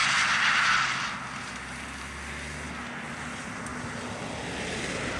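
BMW 320d diesel saloon driven hard on a circuit: a loud rush of tyre and engine noise in the first second or so as it slides past, then the engine running steadily further off, swelling again near the end.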